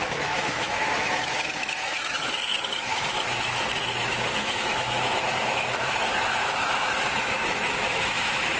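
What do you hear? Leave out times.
HO-scale model train running past on the track.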